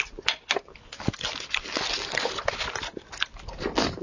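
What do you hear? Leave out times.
Close-up eating sounds of soft daifuku rice-cake buns being bitten and chewed, with many small irregular mouth clicks and smacks, busier in a few short spells.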